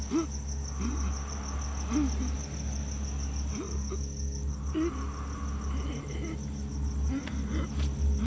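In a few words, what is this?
cricket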